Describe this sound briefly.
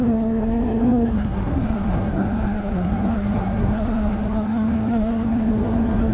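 Kawasaki Z800 inline-four engine heard from on board, pulling hard in gear with its pitch climbing.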